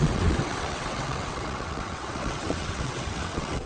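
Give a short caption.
Motor yacht under way: rushing wake water and wind over a steady engine drone.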